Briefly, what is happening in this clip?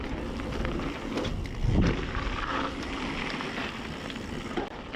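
Mountain bike descending a rough dirt-and-rock forest trail: tyres rolling over loose ground, with the chain and suspension rattling and frequent knocks from bumps, over wind noise.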